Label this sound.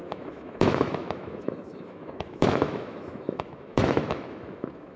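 fireworks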